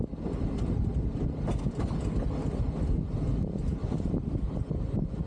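Solar-powered train running along the track at regular speed: a steady low rumble of wheels on rail, with wind buffeting the microphone and scattered clicks.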